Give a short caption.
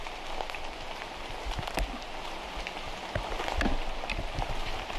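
Continuous crackling rustle of dry leaves and undergrowth with scattered sharp snaps, uneven in loudness, as of someone walking through brush in the woods.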